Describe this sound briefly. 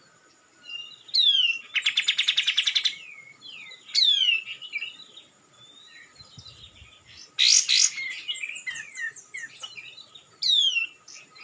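Kapas tembak, a bulbul, calling over and over: quick falling whistles and chattering notes.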